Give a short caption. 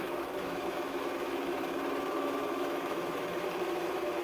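Movie projector running steadily: its motor and film mechanism make a continuous mechanical whir with a fixed hum.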